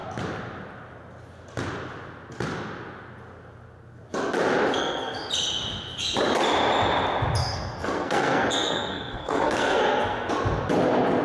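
Squash ball hits in a rally: racquet strikes and sharp smacks off the walls and hardwood floor, each one echoing around the enclosed court, with shoes squeaking on the floor. A few lighter, sparser knocks come first, then the hits come quickly from about four seconds in.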